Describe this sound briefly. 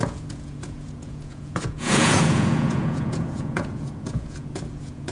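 Crockery set down on a table.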